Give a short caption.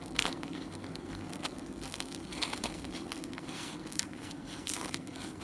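Irregular crinkles and crackles as a filled sub sandwich is folded shut and pressed down by a nitrile-gloved hand, over a steady low hum.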